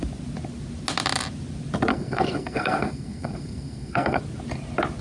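Small plastic toy animal figurines being handled and set down on a wooden surface: a few faint, scattered taps and clicks.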